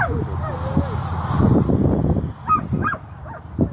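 Australian Cattle Dog giving a string of short yips and whines that bend up and down in pitch, over a low rumble of wind on the microphone.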